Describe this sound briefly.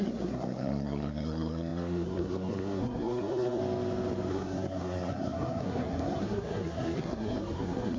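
Motorcycle engine running under way, heard from the rider's seat.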